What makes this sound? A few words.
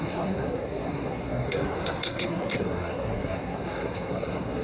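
dishes clinking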